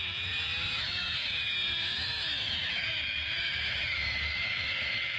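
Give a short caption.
Electric rotary polisher (DeWalt) spinning an 8-inch Turbobuff foam compound pad while buffing compound on a painted panel: a steady, loud, high motor whine.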